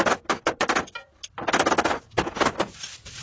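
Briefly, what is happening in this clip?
Metal hammering on the steel rear fender of a 1953 Chevy truck: short bursts of rapid sharp blows.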